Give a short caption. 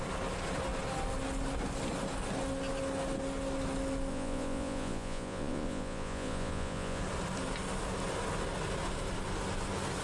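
Diesel engines of a crawler excavator and dump trucks running steadily, the note shifting in pitch as the machines work.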